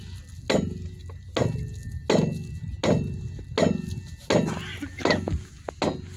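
A steady series of sharp knocks, a little more than one a second and very evenly spaced, each followed by a short ring.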